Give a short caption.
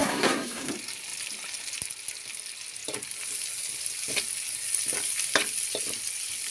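Chopped chilies, garlic and onion sizzling in hot oil in a wok, with a steady high hiss and frequent short scrapes and taps of a wooden spatula stirring against the pan.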